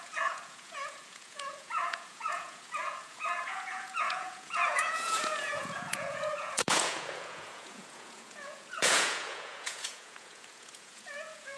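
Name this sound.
hound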